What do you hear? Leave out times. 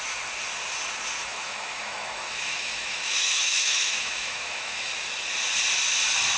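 Airbrush hissing steadily as it sprays thinned paint.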